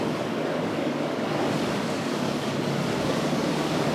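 Steady rushing noise of a canal boat under way, with no single sound standing out above it.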